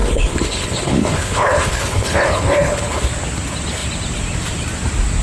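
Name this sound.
puppy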